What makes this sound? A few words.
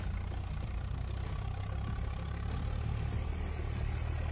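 engine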